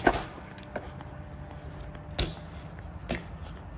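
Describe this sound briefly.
Footsteps on concrete while walking sideways.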